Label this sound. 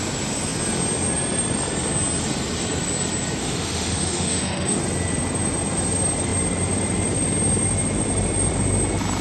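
helicopter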